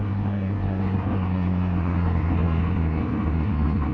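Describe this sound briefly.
BMW R1200GS LC's boxer-twin engine slowing on the overrun, its note falling as the bike decelerates.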